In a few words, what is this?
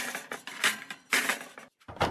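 impact driver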